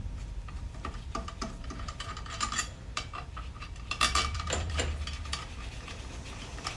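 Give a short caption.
Light metallic clinks and taps, scattered and irregular, as guide pins are worked out of the back cover of a CVT transmission case by hand.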